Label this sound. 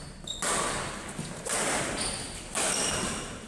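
badminton racket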